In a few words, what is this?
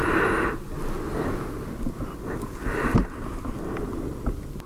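wind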